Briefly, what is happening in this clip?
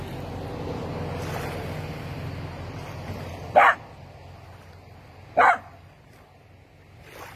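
A dog barking.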